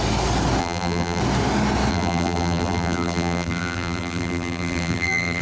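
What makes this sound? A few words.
bus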